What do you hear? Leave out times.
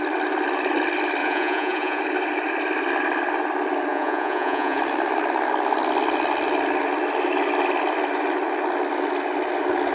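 Massey Ferguson 165 tractor engine running steadily under load as it drives a rotary tiller through a flooded rice paddy, growing louder and fuller as the tractor comes closer.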